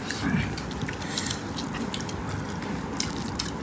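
Eating rice and meat curry by hand: a string of small, soft wet clicks and squelches from fingers working the sticky rice and curry, and from eating it.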